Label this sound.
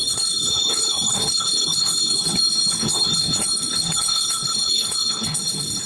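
bell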